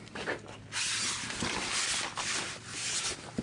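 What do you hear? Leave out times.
Handling noise from a camera being moved around: rubbing and scraping.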